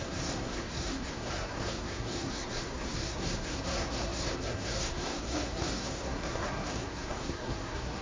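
Pencil scratching lightly across paper on an easel in quick, short sketching strokes, several a second, faint, stopping about three-quarters of the way through.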